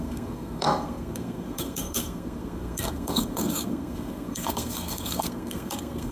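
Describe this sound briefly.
A utensil stirring a thick, crumbly mixture in a ceramic bowl, with quick scraping and clinking against the bowl.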